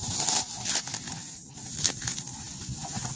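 Dry grass rustling and crackling as it is handled and gathered by hand into a bundle, loudest about half a second in.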